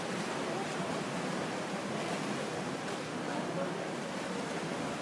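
Steady rushing splash of several swimmers kicking and stroking freestyle in an indoor pool, with faint voices in the background.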